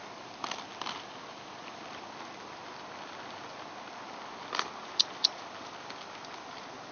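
A steady rushing noise, with a few sharp clicks: two about half a second in and three close together around four and a half seconds in.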